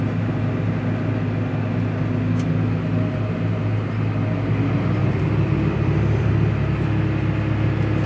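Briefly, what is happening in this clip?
Steady drone of diesel farm machinery heard from inside a tractor cab, with a Case IH 1660 combine harvesting corn close alongside.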